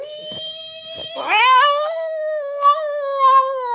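Pug howling: one long, wavering howl that swells and rises in pitch about one and a half seconds in, then sags slightly toward the end.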